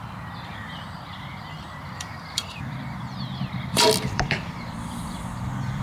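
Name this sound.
arrow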